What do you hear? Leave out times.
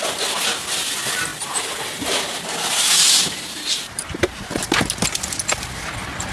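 Flat floor mop sliding back and forth over a wooden floor with a cat riding on it, a steady swishing hiss that swells now and then.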